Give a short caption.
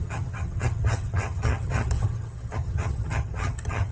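Pastel pencil scratching across textured pastel paper in many quick back-and-forth shading strokes, with a low hum underneath.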